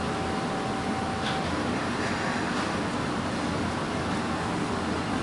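Steady noise of a commercial kitchen's ventilation and gas wok burners, with a faint steady whine that drops out partway through and returns near the end. A faint tap, likely the knife on the cutting board, comes about a second in.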